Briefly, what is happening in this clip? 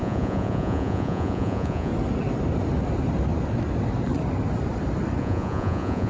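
A steady low rumbling outdoor noise with no distinct events.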